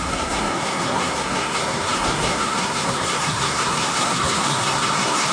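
Steady rush of sea surf breaking on the shore, slowly growing louder.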